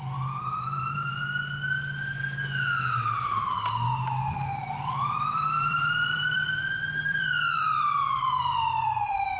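Siren wailing, its pitch rising slowly for about two and a half seconds and falling for about as long, twice over, above a low steady hum.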